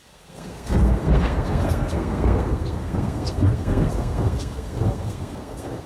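Rolling thunder: a loud crash about half a second in, then a long rumble that slowly fades.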